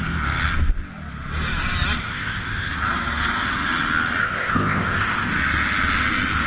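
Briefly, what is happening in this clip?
Onboard sound of a 250-class motocross bike's engine under race throttle, its pitch rising and falling over and over as the rider revs through the track's turns and jumps.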